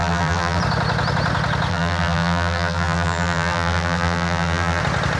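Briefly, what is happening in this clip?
Miniature single-cylinder gasoline engine running steadily, driving a small water pump by a belt, with water pouring from the pump's outlet hose into a pond.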